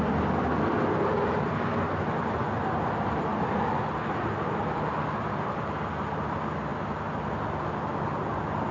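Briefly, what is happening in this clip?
Cars passing on a multi-lane city street, their tyre and engine noise swelling and fading as each goes by, with two louder pass-bys.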